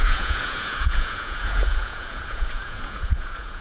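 Shallow ocean surf washing in at the waterline, a steady hiss of breaking foam and moving water. A few low thumps come through it, about a second in and again past three seconds.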